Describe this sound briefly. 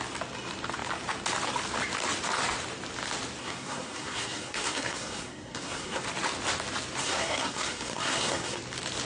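Packaging rustling and crinkling in irregular bursts as a large item is worked out of a cardboard box.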